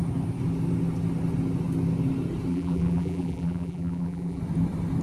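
Steady low hum of supermarket freezer display cases, a machine drone with a few low pitched tones over a faint noisy hiss.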